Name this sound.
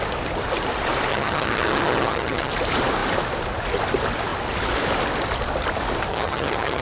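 water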